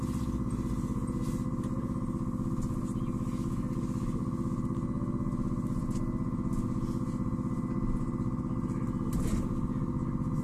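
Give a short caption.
Cabin sound of a LAZ E301D1 trolleybus under way: a steady hum with several constant tones over low road rumble.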